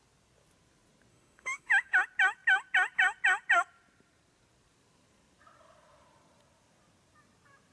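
Wild turkey call notes: one loud run of about ten evenly spaced yelps lasting about two seconds, after which only faint sounds follow.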